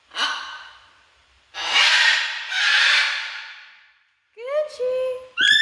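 Blue-and-gold macaw making breathy, sigh-like huffs, then a quick run of short pitched calls that rise in pitch about five seconds in.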